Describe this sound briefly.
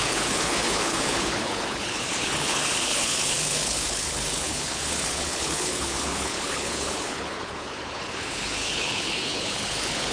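Go-kart engines running out of sight on an indoor track: a loud, steady noise that swells and fades.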